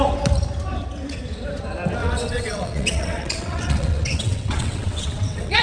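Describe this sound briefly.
A basketball bouncing repeatedly on a hard sports-hall court, with players' voices calling out indistinctly during play.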